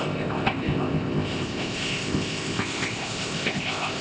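Hot sugar syrup pouring and sizzling as it goes from a large iron wok into a batasa machine's hopper, with a few light metal clicks, over a steady low hum.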